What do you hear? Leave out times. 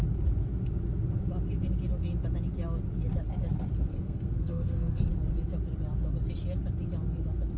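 Car cabin noise while driving on a wet road: a steady low rumble of engine and tyres, with faint scattered ticks above it.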